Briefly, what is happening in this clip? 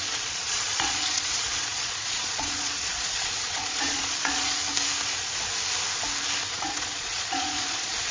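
Diced onion and chili peppers sizzling gently in a little oil in an enamelled cast-iron pan, sweating over low to medium heat, with a wooden spoon scraping and tapping against the pan as they are stirred.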